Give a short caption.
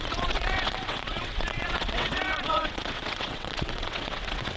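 Steady rain falling, heard as a dense, even crackle, with distant shouts of players carrying across the pitch.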